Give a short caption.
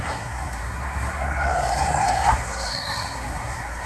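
Chickens in a poultry run.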